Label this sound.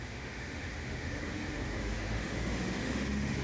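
car tyres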